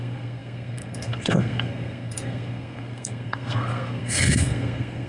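A few sharp, short computer mouse clicks as web-page buttons are clicked, with a short breath-like hiss about four and a half seconds in, over a low steady hum.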